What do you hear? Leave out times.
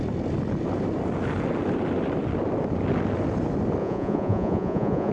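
Steady wind rush over the microphone of a phone on a moving motorbike, a dense low noise with no clear engine note.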